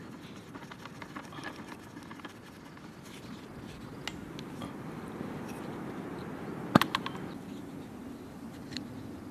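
Small clicks and scrapes from hands working a .25 calibre air rifle's action, with one sharp, loud metallic clack about seven seconds in followed by a couple of lighter clicks.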